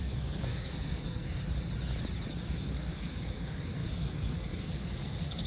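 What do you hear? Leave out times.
Outdoor ambience of insects over a low steady rumble.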